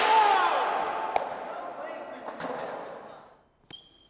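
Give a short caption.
Skateboard clacking on a concrete floor in a large, echoing hall: a few sharp clacks.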